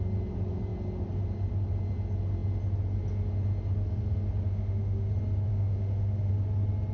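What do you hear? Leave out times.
Scania K230UB bus's diesel engine running steadily as the bus drives along, heard from inside the passenger cabin, with low road rumble and a faint steady high whine.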